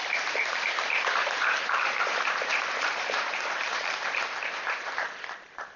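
Audience applauding, a steady patter of many hands clapping that fades a little and then cuts off abruptly near the end.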